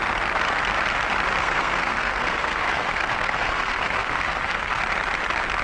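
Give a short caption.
Studio audience applauding steadily, greeting a performer announced on stage. It comes through an old 1940s broadcast recording.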